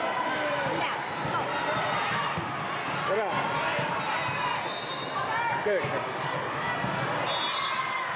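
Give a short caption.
Indoor volleyball play echoing in a large hall.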